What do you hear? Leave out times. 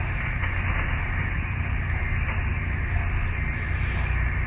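Steady low drone with an even hiss over it, the running noise inside a fishing vessel's wheelhouse.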